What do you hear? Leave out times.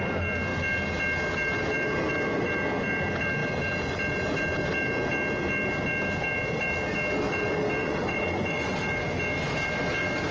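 Canadian Pacific double-stack intermodal freight train rolling past, with a steady rumble of its well cars and wheels on the rails. Over it the level-crossing bell rings with a steady high tone.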